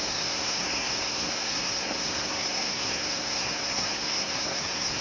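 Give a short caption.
Steady rushing of a large waterfall.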